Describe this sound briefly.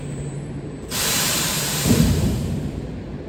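Steady low hum of a factory hall with a faint pulsing tone.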